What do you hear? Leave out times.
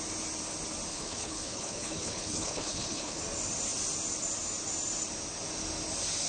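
CNC lathe machining a part under flood coolant: a steady hiss of coolant spray over the machine's running noise and a steady hum.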